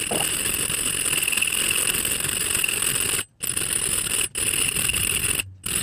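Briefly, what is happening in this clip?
Hand file scraping across the hardened steel serrated jaw of a pair of pliers held in a vise, cutting the teeth down flat. It goes in long strokes.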